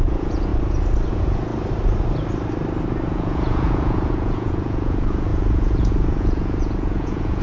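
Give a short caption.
STL-10 outdoor warning siren winding down after its short alert.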